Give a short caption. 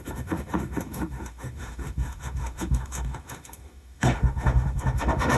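Spoon rubbed hard back and forth over paper laid on a linoleum block, a quiet fast scratchy rubbing that burnishes a pencil drawing onto the block.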